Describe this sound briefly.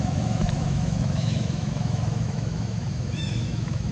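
Outdoor background.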